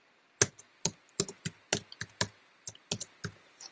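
Typing on a computer keyboard: about a dozen quick, separate keystrokes over about three seconds, starting about half a second in, as a short line of code is entered.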